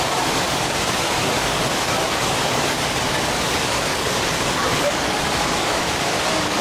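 Steady rush of a waterfall, with faint voices in the background.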